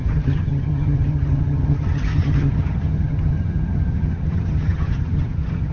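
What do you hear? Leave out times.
Scania L94UB single-deck bus on the move, heard from inside the saloon: a steady low engine and road rumble.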